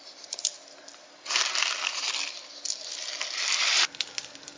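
Plastic bag or packet crinkling for about two and a half seconds, starting about one and a half seconds in and stopping abruptly, with a few faint clicks before and after.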